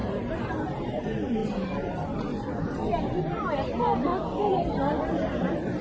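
Chatter of a dense crowd of passing pedestrians, several voices talking at once over a steady street hubbub, with one nearer voice standing out in the middle.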